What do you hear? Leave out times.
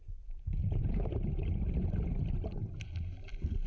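A diver breathing through a scuba regulator underwater: long rumbling bubble bursts as each breath is exhaled.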